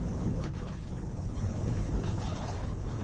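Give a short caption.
Cab noise of an LNER Class A4 steam locomotive on the move, a loud steady rush of running noise and steam hiss. A coal shovel scrapes into the tender and throws into the firebox.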